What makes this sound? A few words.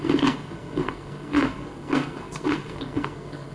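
chewing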